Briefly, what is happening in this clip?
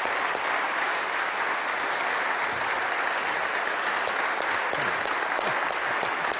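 Audience applauding steadily, a dense sustained clapping welcoming a speaker to the stage.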